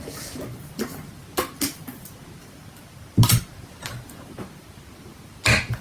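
Small clicks and two sharp metallic knocks, the louder one near the end, as a can of coconut milk is handled and its lid opened.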